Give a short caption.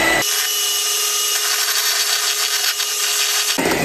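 Electric hand mixer running steadily at speed, its beaters whisking eggs and sugar in a glass bowl for a sponge batter.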